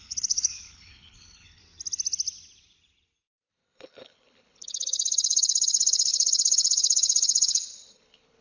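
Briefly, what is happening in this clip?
Chipping sparrow calling and singing.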